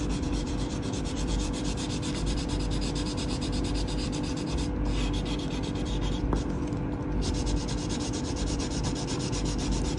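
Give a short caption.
Purple colouring pencil scratching back and forth on paper in rapid, continuous shading strokes.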